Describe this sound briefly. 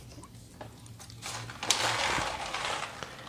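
Crinkling and rustling of a foil bag of 0.12 g airsoft BBs being handled, in two stretches with a few sharp clicks.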